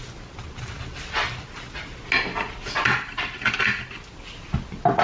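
Kitchen knife cutting through a crisp-edged, cheese-topped roasted stuffed pepper, the blade knocking sharply on the slate board three times about a second apart from about two seconds in, with a louder clatter near the end.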